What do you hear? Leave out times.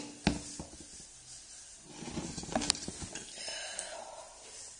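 Eating sounds: fingers working rice on a metal plate and mouth noises, with scattered knocks.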